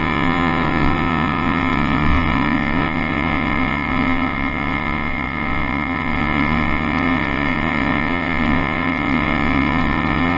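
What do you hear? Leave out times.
Motorcycle engine running under way, heard from a camera mounted on the bike, with steady wind noise.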